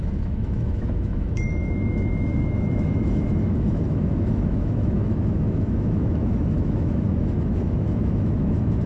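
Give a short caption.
Cabin noise of an Airbus A320 rolling on the ground after landing: a steady, loud rumble of engines and wheels.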